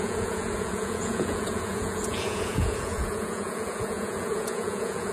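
Honey bees buzzing in a steady hum, the air around an open hive full of bees that are flying out and landing back at the entrance, which the beekeeper takes for robbing. One light knock a little under three seconds in.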